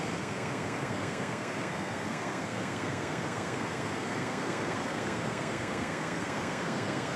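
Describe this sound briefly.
Fast, foaming white water of a waterfall and its channel rushing, a steady, unbroken noise.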